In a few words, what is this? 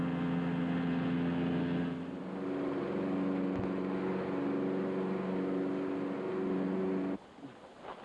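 outboard motor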